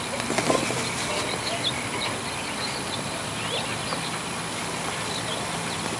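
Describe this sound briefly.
Many small birds chirping over a steady background hiss, with an occasional faint knock.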